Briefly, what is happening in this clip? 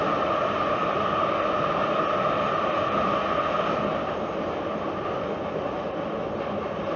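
Tbilisi Metro train running between stations, heard from inside the carriage: dense steady running noise with a steady whine on top.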